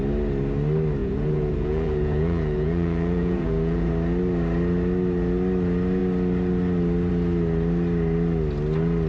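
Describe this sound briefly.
A vehicle engine running while under way.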